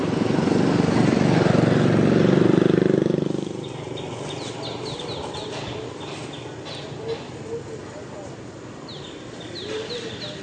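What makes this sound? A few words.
vehicle engine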